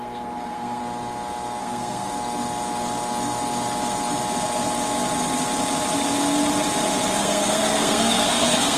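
Early-style rotating-armature AC generator run as a DC motor from a small power supply: a steady motor hum and whine that grows slowly louder and rises a little in pitch as the armature spins up.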